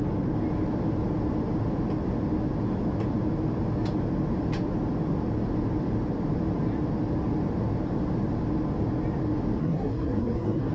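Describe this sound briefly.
Steady cabin noise inside a Boeing 777-200ER in flight: the rush of air along the fuselage and the hum of its Rolls-Royce Trent 892 engines.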